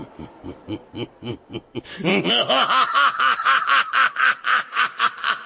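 A man's deep laughter in rhythmic 'ha's, about four a second. It starts as a low chuckle and breaks into a loud, full-throated laugh about two seconds in.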